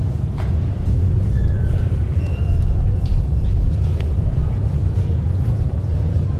Chaillot, Paris, France - Palais de Tokyo
Walking around the still half finished new areas at the Palais de Tokyo during the 30 hr non-stop exhibition.
15 April 2012